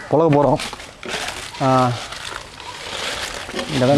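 Two brief bursts of a man's speech, with a crinkly rustling in between and after them.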